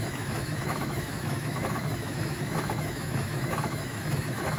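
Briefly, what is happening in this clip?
LEGO model of Titanic's reciprocating steam engine running, its plastic cylinder, connecting rods and eccentrics moving with a steady mechanical whirr and a fast, even clicking.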